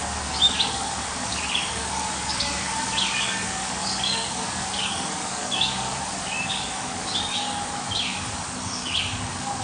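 Bird chirping over and over, short high calls that drop a little in pitch, roughly every half second, over a steady outdoor background hum.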